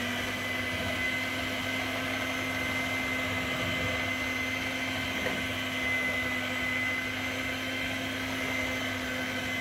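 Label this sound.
hand mixer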